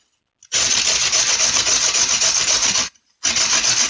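Carrot being grated by hand on the coarse side of a metal box grater: a rapid rasping of quick strokes, in two spells broken by short pauses.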